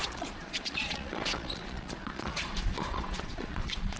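Tennis ball struck with a racket on a serve, a sharp crack right at the start that is the loudest sound, followed by more racket hits and ball bounces on the hard court, spaced about half a second to a second apart, with light footsteps.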